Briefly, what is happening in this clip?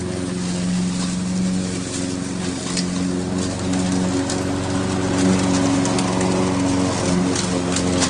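Petrol engine of a homemade remote-controlled robot lawn mower running steadily as it drives across the grass, with a few sharp ticks.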